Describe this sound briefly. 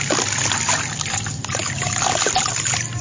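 A dry sand-and-cement block crumbling in the hands as it is dipped in a tub of water: grit and chunks trickle and splash into the water, and the water sloshes, with a dense crackle of many small clicks throughout.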